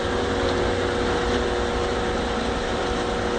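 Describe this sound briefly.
Steady hum and hiss of a small clip-on fan running.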